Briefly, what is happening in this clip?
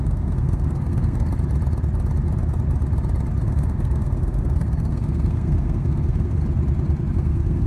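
Motorcycle engines idling steadily, several bikes together.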